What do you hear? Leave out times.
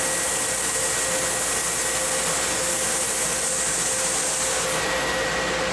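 Tanaka 6 kW laser cutting machine cutting 3/8-inch mild steel plate: a steady, loud rush of gas and machine noise with a steady hum and a higher steady tone.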